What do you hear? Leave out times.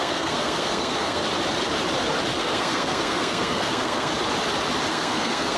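Steady rush of a mountain stream cascading over boulders.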